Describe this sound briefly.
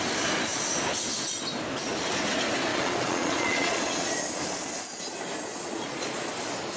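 Double-stack intermodal freight train passing close by: steel wheels rolling and clanking over the rails under the loaded well cars, with short high wheel squeals now and then.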